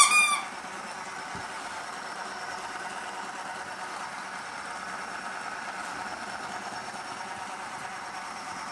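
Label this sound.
dog toy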